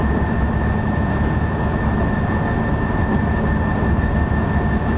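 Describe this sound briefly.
Shigaraki Kohgen Railway SKR310-series diesel railcar SKR311 running along the line: a steady, heavy low rumble of engine and wheels, with a thin, steady high whine running through it.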